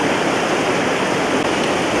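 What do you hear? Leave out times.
Spring water cascading over rocks in small falls and rapids: a steady, even rush of running water.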